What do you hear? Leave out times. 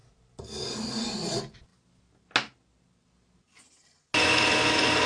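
Metalworking machines running in several separate stretches that start and stop abruptly, among them a lathe turning a steel shaft, a steady whirring with metal cutting noise. Between the stretches the sound drops to near silence, with a few sharp clicks.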